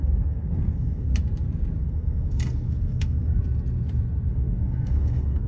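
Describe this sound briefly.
Car driving slowly, heard from inside the cabin: a steady low rumble of engine and tyres, with a few light clicks scattered through it.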